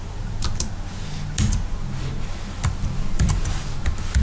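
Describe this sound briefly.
Typing on a computer keyboard.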